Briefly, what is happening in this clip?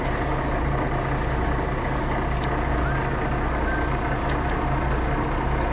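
A tour boat's engine running steadily under way: an even low drone with a steady hiss of rushing noise over it.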